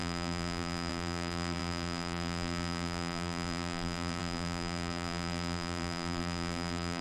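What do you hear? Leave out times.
Helicopter in flight, heard from on board: loud, steady rotor and engine noise with a constant high whine, unchanging throughout.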